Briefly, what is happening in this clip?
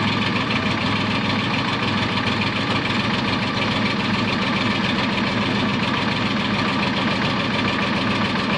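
1986 Star 200 truck's six-cylinder diesel engine idling steadily with a fast, even beat, freshly caught on a cold start at about −10 °C without glow plugs, while it is still cold.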